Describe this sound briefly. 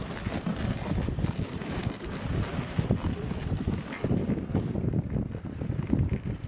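Dog sled pulled by Alaskan huskies running over packed snow: runners scraping and hissing, with wind buffeting the microphone.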